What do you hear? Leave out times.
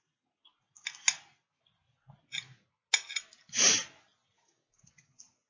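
Close-up wet chewing and lip-smacking of a person eating, in irregular bursts with sharp clicks.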